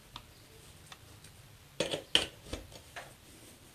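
A few light plastic clicks and knocks, the sharpest pair about two seconds in, as a three-pin plug is pushed into a socket on a power strip and its cable is moved about.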